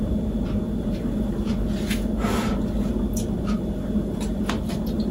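Eating a bite of bean sprout pancake: soft chewing and mouth clicks, with a short noisy breath about two seconds in, over a steady low hum.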